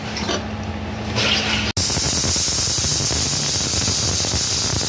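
Steam hissing steadily out of a closed pressure cooker's weight valve as it vents under pressure, the rice inside cooking, starting abruptly about two seconds in. Before it, a steel ladle stirs the rice in the open cooker.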